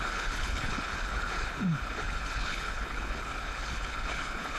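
Whitewater rapid rushing around an inflatable raft, with a steady churning rush of water and splashing against the bow.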